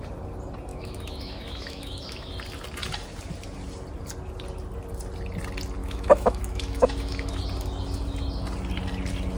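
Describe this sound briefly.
Poultry clucking now and then, with scattered bird chirps over a faint steady low hum.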